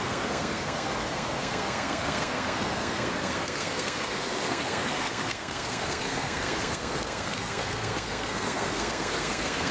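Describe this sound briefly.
Heavy rain and fast-flowing floodwater rushing down a street, a steady, dense noise.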